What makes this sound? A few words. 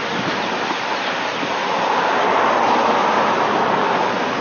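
freight train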